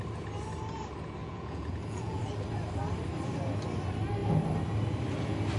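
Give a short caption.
Cummins ISL9 diesel engine of a 2010 NABI 40-SFW transit bus, heard from the rear seats while working under load.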